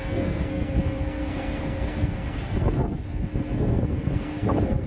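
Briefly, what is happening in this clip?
Wind buffeting the microphone over the rush of a ship's churning wake and the low rumble of the vessel under way, with a steady mechanical hum that drops out and returns.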